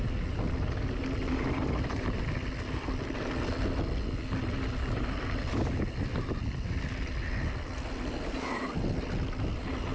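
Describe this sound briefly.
Wind buffeting the camera microphone together with the rattle and rumble of a mountain bike rolling fast over a dirt trail.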